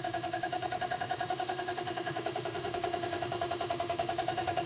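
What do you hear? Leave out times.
Air compressor running steadily with a fast, even pulsing beat, supplying a paint spray gun.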